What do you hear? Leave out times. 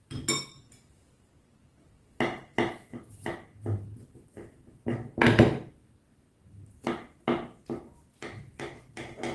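Metal utensils clinking and scraping on ceramic: a small metal sieve and a knife set down in a ceramic bowl, and a knife and cake server cutting and lifting slices of cake off a ceramic plate.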